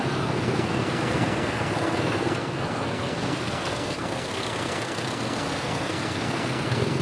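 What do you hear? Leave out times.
Vehicle engine running at low speed with street traffic noise, heard from the open back of a pickup truck.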